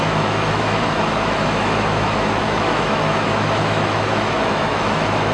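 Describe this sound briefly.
Steady background hiss with a low, even hum underneath, unchanging throughout and with no bangs.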